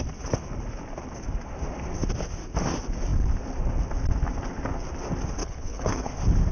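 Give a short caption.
Wind rumbling on a helmet camera's microphone during a mountain-bike ride down a dirt and gravel trail. Tyres crunch over the surface throughout, and the bike rattles and knocks over bumps.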